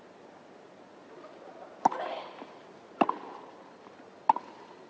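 Tennis ball struck by rackets in a rally: three sharp hits about a second and a quarter apart, over a faint steady crowd murmur.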